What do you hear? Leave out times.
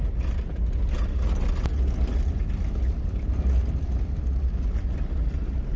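Off-road vehicle driving across soft desert sand, heard from inside the cabin: a steady, loud low rumble of engine and tyres, with a few knocks and rattles as it rides over bumps in the sand.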